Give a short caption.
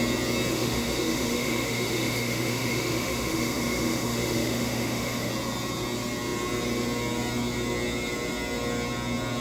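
The cement silo's blower running steadily, a loud drone of many even tones, blowing air that pushes powdered cement through the line into the truck.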